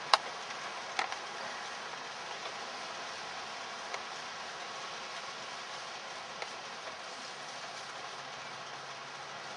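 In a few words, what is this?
wind turbine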